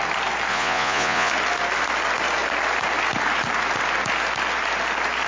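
A large audience applauding in an arena. One nearby pair of hands claps out clearly at about three claps a second through the middle of the applause.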